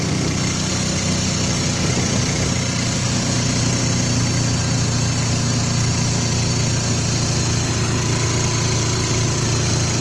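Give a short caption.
Motorcycle engine of a tricycle (motorcycle with sidecar) running steadily while riding, heard from inside the sidecar, with a steady hiss of passing air and road under it.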